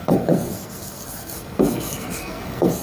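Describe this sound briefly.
A pen tapping and rubbing on an interactive whiteboard screen while writing: about six short, sharp taps spread unevenly through the strokes.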